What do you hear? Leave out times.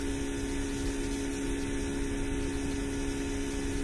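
Steady electrical hum with a few constant pitched tones over an even hiss, unchanging throughout.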